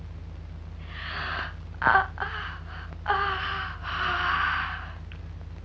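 A boy yawning, a long drawn-out breathy yawn with a moaning voiced tone, coming in several stretches from about half a second in until about four and a half seconds in. A steady low hum runs underneath.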